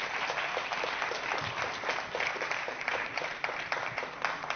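Audience applauding: many hands clapping in a dense patter that thins a little toward the end.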